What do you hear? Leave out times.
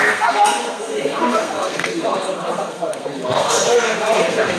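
Basketball game sounds echoing in a large gym: a ball bouncing on the court.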